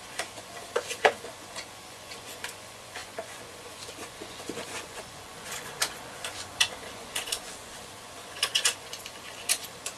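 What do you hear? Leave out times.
Irregular small clicks and taps of hands handling wires and fitting parts inside a transistor radio's wooden case during reassembly.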